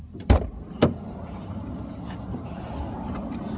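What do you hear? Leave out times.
Inside a car.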